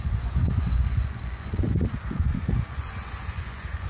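Fishing reel being cranked while a hooked carp is played on a bent rod. Its mechanism makes a rapid clicking whirr, and there are irregular low knocks of handling.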